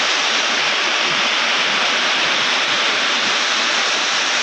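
A loud, steady rushing hiss like running water, starting abruptly just after the opening and holding an even level throughout.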